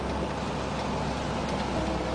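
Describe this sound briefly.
Inside the cabin of a 1988 Isuzu Trooper with its four-cylinder engine, driving on rain-wet pavement: steady engine drone and tyre hiss.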